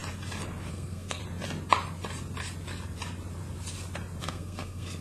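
A tarot deck being shuffled by hand: irregular soft clicks and taps of cards, with one sharper snap about two seconds in.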